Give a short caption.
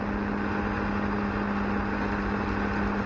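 Quicksilver Sport 2S ultralight's pusher engine and propeller running steadily at cruise power, a constant drone, with wind rushing and buffeting through the open cockpit.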